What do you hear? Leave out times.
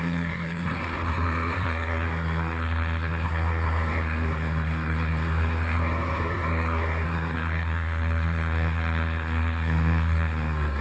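Paramotor engine and propeller running steadily in flight.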